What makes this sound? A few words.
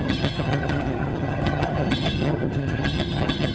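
train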